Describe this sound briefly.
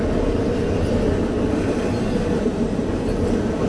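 A double-stack container freight train rolling past: a steady, loud noise of steel wheels running on the rails, with repeated clicks as the wheels cross rail joints.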